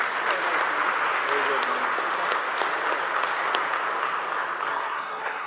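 A small group of people applauding; the clapping tapers off near the end.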